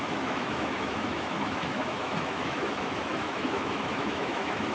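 Muddy floodwater rushing and splashing over rocks in a stream bed, a steady, unbroken rush.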